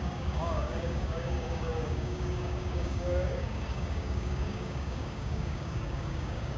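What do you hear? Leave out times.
Steady low roar of a glassblowing studio's gas furnaces and fans, with faint voices now and then.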